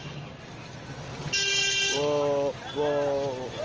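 Horns tooting over a steady traffic hum: a short shrill blast about one and a half seconds in, followed by lower, steadier toots.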